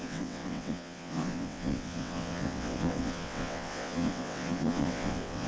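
Mountain bike riding over a rough trail: uneven rumble and buffeting on the action-camera mic, with scattered clicks and rattles from the bike.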